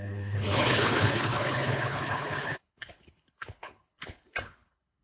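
Electric countertop blender running for about three seconds, grinding soaked pulses into a thick paste, then cutting off abruptly. Several short knocks follow as the plastic jar is tapped against a steel bowl to empty it.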